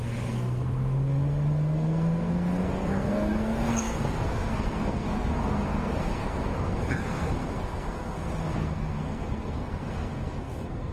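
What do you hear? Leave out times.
BMW 335i's N54 twin-turbo straight-six, heard from inside the cabin, accelerating.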